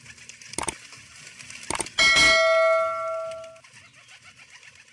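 A loud thump, two sharp knocks, then a loud metallic clang that rings on and fades away over about a second and a half.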